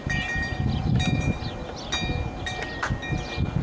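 Wind chimes ringing: several light strikes, their high tones lingering and overlapping between them.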